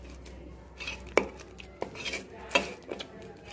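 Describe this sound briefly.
A spoon stirring a thick paste of ground urad dal and spices in a stainless steel bowl, with irregular clinks and scrapes against the bowl.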